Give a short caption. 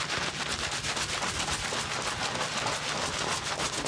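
Shampoo squirted from a squeeze bottle onto wet hair.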